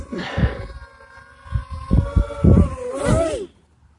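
DJI Tello mini drone's propellers whirring close by, the pitch wavering up and down, with several low thumps of handling. It stops suddenly near the end as the drone settles on a palm.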